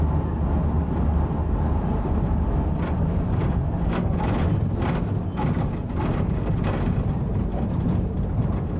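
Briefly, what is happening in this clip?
Tram running along the track: a steady low rumble of wheels and motor.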